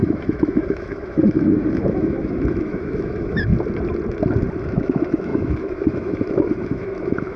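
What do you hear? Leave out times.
Underwater sound picked up through a camera's waterproof housing.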